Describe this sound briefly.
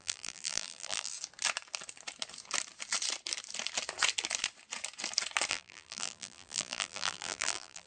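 Foil Magic: The Gathering booster pack wrapper being torn open and crinkled by hand.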